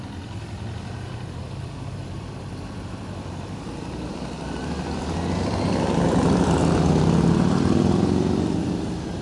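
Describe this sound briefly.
Sport motorcycle engine running at low speed in town traffic, its pitch rising as it pulls away a couple of times.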